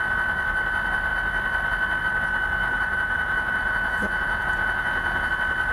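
HO-scale SD40-2 model's sound system playing a turbocharged EMD 16-645 diesel prime mover with non-silenced exhaust at idle: a steady low rumble with a constant high whine over it.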